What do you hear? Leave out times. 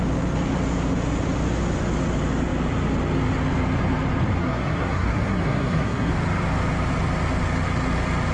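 Shelled corn pouring from a hopper-bottom bin into a running Batco belt conveyor, a steady rush of grain over the conveyor's constant drone.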